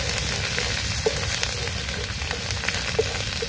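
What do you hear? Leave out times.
Food sizzling in a hot steel wok over a wood fire, stirred with a metal spatula that taps and scrapes the pan now and then.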